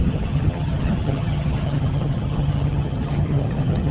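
Passenger train running, heard from inside the carriage: a steady low running noise of the train in motion.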